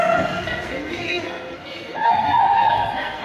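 A dog barking while running an agility course, with one louder, held bark a little past one and a half seconds in, over people talking.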